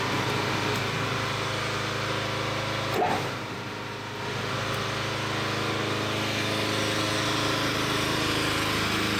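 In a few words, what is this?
motor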